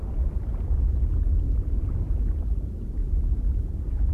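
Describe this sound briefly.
Cold wind blowing in uneven gusts, mostly a deep rumble of wind buffeting the microphone, with a fainter hiss above it.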